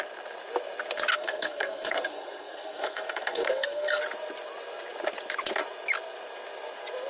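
Upholstery fabric and a padded chair-seat board being handled, pulled and folded: rustling with a string of sharp little clicks, densest in the middle, and a faint squeak near the middle.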